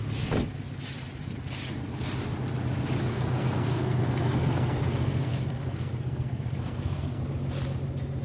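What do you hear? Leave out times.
Jeep Cherokee XJ engine idling steadily just after starting.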